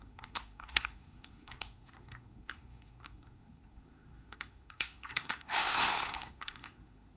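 Scattered small clicks and knocks of a Milwaukee M12 3/8-inch cordless ratchet being handled. About five seconds in comes a louder click, followed by a burst of noise lasting under a second.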